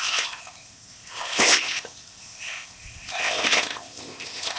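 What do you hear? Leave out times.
Shallow muddy water splashing and sloshing as someone wades through a flooded rice paddy and works a bamboo fish trap.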